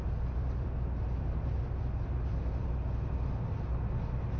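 MAN TGX lorry driving at a steady motorway speed: a constant low engine drone with road and tyre noise.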